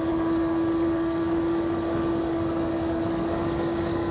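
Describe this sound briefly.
Sport motorcycle engine holding a steady drone at highway cruising speed under heavy wind rush.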